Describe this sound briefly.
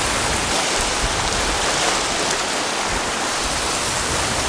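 Small waves breaking and washing over black lava rocks at the shoreline.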